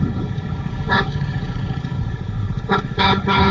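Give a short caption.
A vehicle horn honking: one short toot.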